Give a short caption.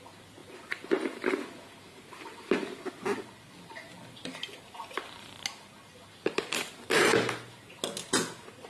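Hands handling a blue plastic case of a watch case-closer press set: scattered clicks and knocks of the plastic case.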